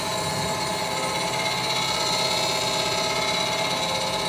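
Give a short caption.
Milling machine taking a pass with a face mill across an aluminum water pump housing's mounting face.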